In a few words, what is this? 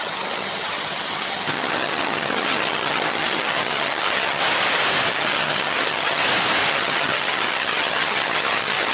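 wind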